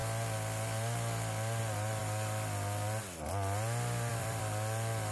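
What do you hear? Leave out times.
Two-stroke chainsaw at full throttle cutting into an oil palm trunk, the engine note dipping briefly under load.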